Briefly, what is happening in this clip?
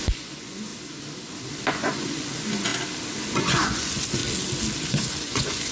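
Potato pieces sizzling as they fry in a nonstick pan.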